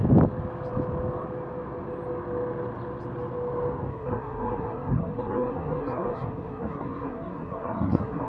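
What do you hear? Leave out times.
Outdoor city ambience.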